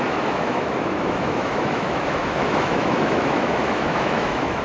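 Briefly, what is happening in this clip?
Surf and waves breaking, with wind buffeting the microphone.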